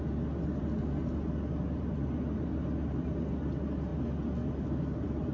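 Steady cabin drone inside a Boeing 737-800 in cruise, the engines and the rush of air over the fuselage blending into an even low roar.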